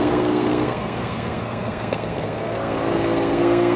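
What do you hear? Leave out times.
Small motorcycle engine running while riding in traffic, its pitch climbing several times as it accelerates and falling as it eases off, over steady wind and road noise.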